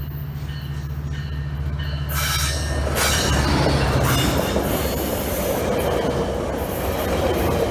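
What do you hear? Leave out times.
Metrolink commuter train of bi-level coaches passing close by on the rails.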